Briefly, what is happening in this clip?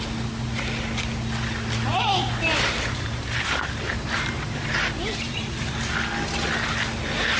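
A toddler's faint babbling over a steady low hum.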